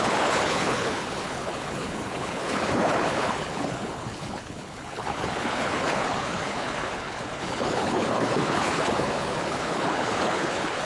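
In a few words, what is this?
waves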